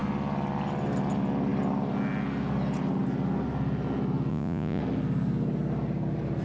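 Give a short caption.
A light aircraft's engine and propeller running steadily, an even drone.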